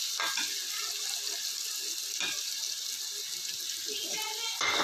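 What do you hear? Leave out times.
Diced vegetables and beaten egg sizzling steadily in a hot aluminium pan, with a few sharp knocks.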